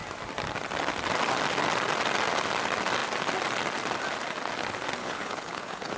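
Steady rain pattering, a dense hiss of fine drops that swells about a second in and eases slightly near the end.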